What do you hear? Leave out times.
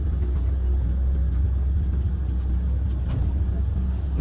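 Kobelco amphibious excavator's diesel engine running with a steady low drone while the arm and bucket work, heard from the cab.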